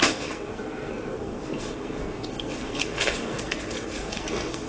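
Bag of powdered sugar being cut open and handled: scattered crinkles and clicks, the sharpest about a quarter second in and around three seconds in.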